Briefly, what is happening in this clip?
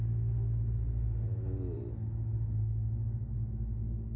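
A motor running steadily, a loud low hum that holds one pitch throughout.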